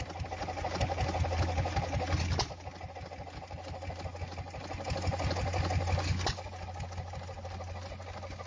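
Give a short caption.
Antique hit-and-miss stationary engines running.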